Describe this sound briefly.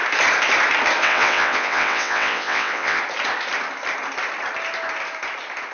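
Audience applauding.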